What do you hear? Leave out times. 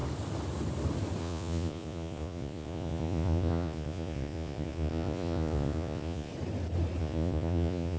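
Wind buffeting the microphone on the open deck of a moving tour boat, over a steady rush of water and the boat's running noise.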